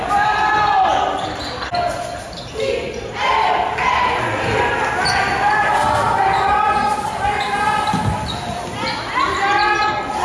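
Sounds of a live basketball game in a gym: the ball bouncing on the hardwood court, with players and spectators calling out.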